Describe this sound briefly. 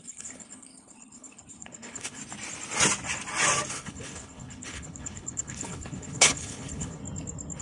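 Crickets trilling steadily in a high, pulsing note.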